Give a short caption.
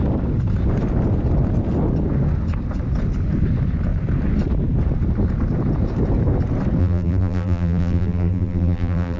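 Enduro mountain bike descending a dirt trail: wind rushing over the microphone and tyres rolling over the ground, with frequent small clicks and clatters throughout.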